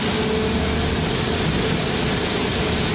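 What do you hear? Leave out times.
Cabin noise of a 2007 New Flyer D40LFR diesel low-floor city bus under way: a steady low rumble from engine and road, with a steady whine above it.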